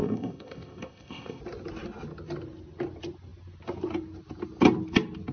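Plastic toilet outlet mechanism being handled and seated back inside a ceramic cistern: scattered clicks and knocks of plastic parts, with a louder cluster of knocks about four and a half seconds in.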